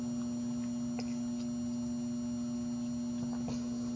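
Variable-frequency PWM circuit humming with a steady, even tone and a faint high whine above it: the sign of power being switched through it after it was turned up slightly. Two faint clicks, about a second in and near the end.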